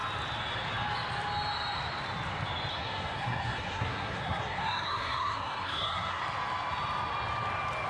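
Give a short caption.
Volleyball being struck and bouncing on an indoor sport-court floor, with sneakers squeaking and a steady hubbub of crowd and player voices in a large, echoing hall.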